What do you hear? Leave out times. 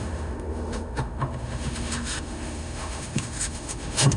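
Rear brake caliper being worked back over new pads onto its carrier by hand: light metal clicks and scrapes.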